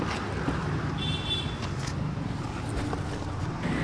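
Steady city street traffic noise, with a brief high-pitched tone about a second in and a click near the end as a hand pulls a car's exterior door handle.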